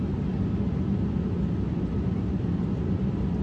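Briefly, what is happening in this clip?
Cabin noise inside a Boeing 787-8 as it taxis: a steady low rumble from the idling engines and the rolling airliner, with an even hum and a faint high whine running through it.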